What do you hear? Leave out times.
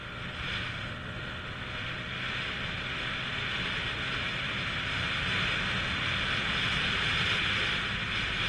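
Yamaha 125cc single-cylinder four-stroke scooter under way, heard faintly through an action camera: a steady rush of wind and road noise over the low engine hum.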